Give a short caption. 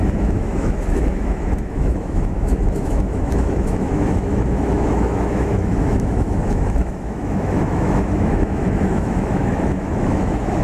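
Steady low rumble of a car driving on a city road: tyre and engine noise.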